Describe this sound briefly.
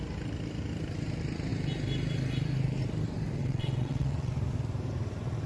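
Motorbike and scooter traffic passing along a road, a steady engine drone.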